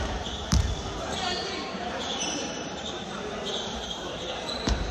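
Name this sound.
basketball bounce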